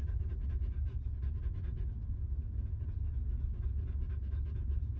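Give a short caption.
A mother dog panting steadily with her tongue out while her newborn puppies nurse, over a constant low rumble.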